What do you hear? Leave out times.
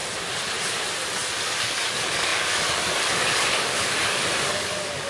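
Surf breaking and washing on a sandy shore, with wind buffeting the microphone. The wash swells louder and fades several times.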